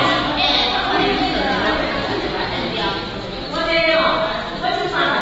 Sanyi Station, Miaoli County - In the station hall
In the station hall, Traffic sound, Many women
Miaoli County, Sanyi Township, 16 February 2017